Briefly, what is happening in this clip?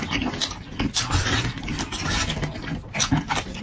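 A person eating close to the microphone: a steady, irregular run of chewing, smacking and crunching noises.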